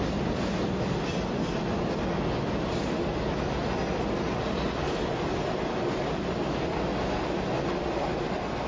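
Subway work train hauled by a diesel locomotive passing close through an underground station. The wheels rumble steadily on the track with a few sharp clacks over rail joints, and a faint high wheel squeal comes in near the end.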